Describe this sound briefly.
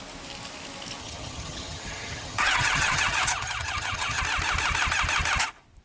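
Electric starter cranking the rebuilt Yamaha Thunderace's inline-four engine, which does not catch, on a battery that is going flat. A quieter low rhythmic pulsing comes first.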